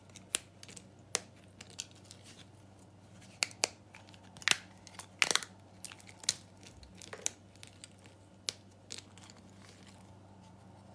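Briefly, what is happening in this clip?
Thin slices of dry, old Svoboda factory soap snapped and crumbled between the fingers: a string of sharp, crisp cracks at irregular intervals, with soft crumbling of chips in between.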